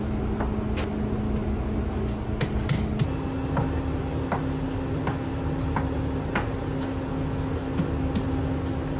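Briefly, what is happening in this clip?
Bakery kitchen work noise: a steady machine hum under a dozen or so scattered clicks and knocks.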